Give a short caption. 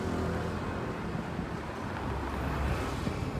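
Street traffic.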